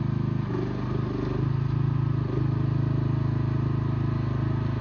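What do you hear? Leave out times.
The 420cc Briggs & Stratton gas engine of an AGT L12 mini excavator running steadily while the machine drives on its rubber tracks.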